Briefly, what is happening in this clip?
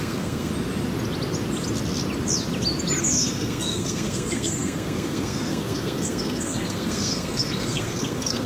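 A flock of small birds feeding, giving many short, rapid chirps and twitters over a steady low rumble of background noise.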